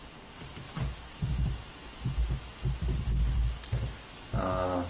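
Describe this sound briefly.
Typing on a computer keyboard.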